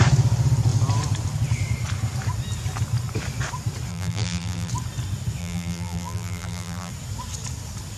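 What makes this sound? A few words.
engine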